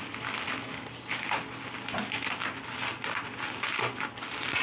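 Bubble wrap crinkling and crackling as it is handled and squeezed around a small box, in irregular bursts, with one sharp snap near the end, the loudest sound.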